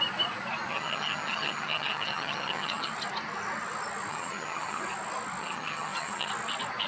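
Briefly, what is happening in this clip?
Background birdsong: several small birds singing rapid trilled phrases.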